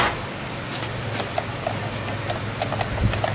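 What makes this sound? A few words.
screwdriver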